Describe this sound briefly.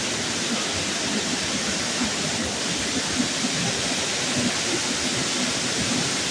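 Dry Falls waterfall pouring onto rocks close by: a steady, even rush of falling water and spray.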